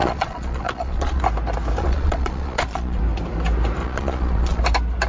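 Irregular plastic clicks and taps as multi-pin wiring connectors are prised out of a car seat control module with a screwdriver, over a low rumble.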